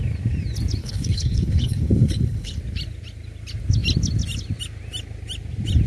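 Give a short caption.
Red-whiskered bulbul nestlings begging at the nest.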